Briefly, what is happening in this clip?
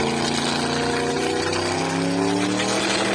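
1957 Chevrolet drag car's engine at full throttle as it launches and accelerates down the strip, running loud and high-revving.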